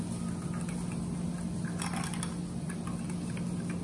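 Wire whisk beating yogurt in a glass bowl, with light ticks of the whisk against the glass, over a steady low hum.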